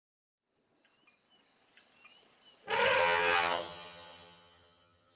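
A forest elephant gives one loud trumpet, just under a second long, about two and a half seconds in, which then dies away over about a second. Under it, a steady high insect drone and a few bird chirps.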